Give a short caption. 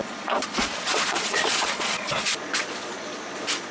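Scattered metal clicks and knocks as a four-jaw chuck is handled and fitted onto the spindle of a Myford lathe.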